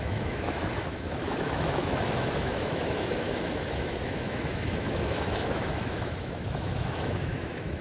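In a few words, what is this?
sea waves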